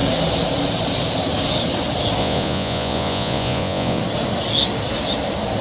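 Steady outdoor ambient hiss with a few short, faint high bird chirps scattered through it.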